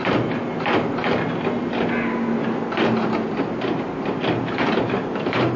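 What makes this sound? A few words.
typewriter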